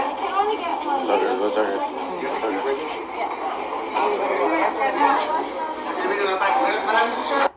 Sound effects > Human sounds and actions
family shopping
family vacation walking outlets.
shop, public, vacation, family